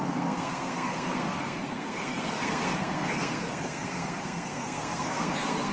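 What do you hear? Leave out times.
Road traffic going by: cars and heavier vehicles passing in swells.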